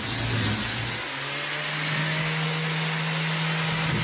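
A steady machine hum over a constant hiss. The hum steps up in pitch about one and a half seconds in and then holds steady.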